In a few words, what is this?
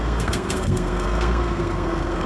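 vehicle engine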